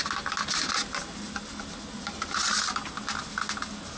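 Fingernails and fingers clicking and tapping on a hard plastic candy-kit tray as it is handled: a quick run of clicks at the start, a short scratchy rustle near the middle and a few more clicks toward the end.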